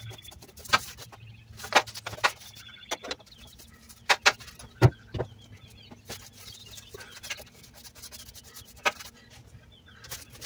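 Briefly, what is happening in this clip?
A 2-inch chip brush dabbing and scraping paint onto a bare steel floor pan: faint, irregular taps and scratchy strokes, with a steady low hum underneath.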